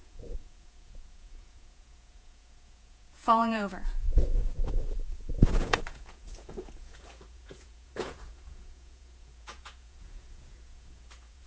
Person falling down onto a couch